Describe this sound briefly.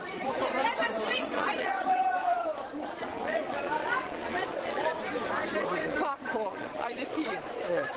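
A crowd of many people talking over one another, with several voices calling out at once.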